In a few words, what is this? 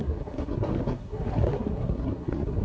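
wind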